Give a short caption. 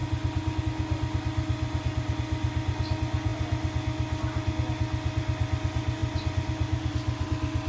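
Suzuki Raider R150's single-cylinder four-stroke engine idling steadily.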